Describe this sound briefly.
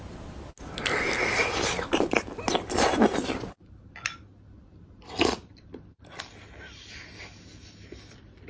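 A person eating with the microphone close: chewing and crunching mouthfuls of food.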